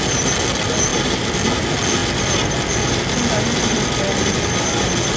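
Stick-welding (SMAW) arc on steel pipe, crackling and hissing steadily as a 1/8-inch electrode runs the downhill root pass.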